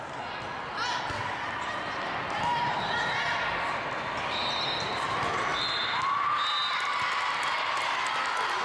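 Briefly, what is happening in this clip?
Indoor volleyball play in a large hall: indistinct calls and chatter from players and spectators, with the slaps of a volleyball being hit and bouncing on the hardwood court.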